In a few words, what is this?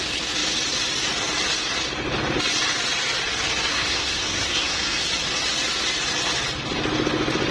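circular saw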